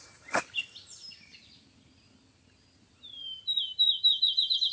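A songbird singing: a short falling note, then a quick run of about nine repeated notes that cuts off suddenly. This is the loudest sound. Fainter chirps come before it, and a single footstep or knock sounds about half a second in.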